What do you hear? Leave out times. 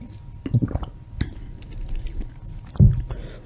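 Close-miked drinking from a can: gulps, swallows and wet mouth clicks after a quiet start.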